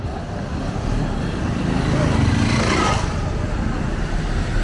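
A car passing close by on a wet road: engine and tyre hiss swell to a peak about two and a half seconds in, then fade. Steady traffic noise underneath.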